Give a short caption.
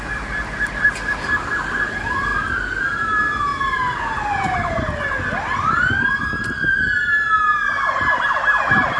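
Several emergency-vehicle sirens wailing at once, each wail rising quickly and falling slowly.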